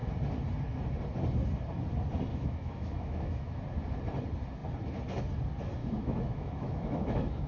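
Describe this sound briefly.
Cabin running noise of a JR Kyushu 817 series electric train underway: a steady low rumble from the wheels and running gear with a faint hum. Occasional clacks come through as the wheels cross rail joints.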